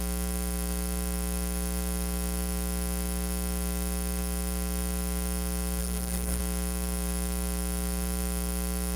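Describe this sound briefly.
Steady electrical mains hum with a buzz of its overtones, unchanging throughout, with no other sound.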